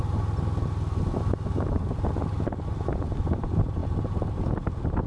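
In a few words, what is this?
motorcycle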